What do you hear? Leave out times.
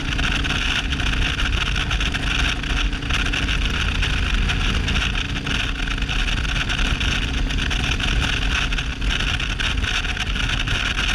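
Cruiser motorcycle's engine running steadily at road speed with wind noise, the engine note shifting slightly a few times.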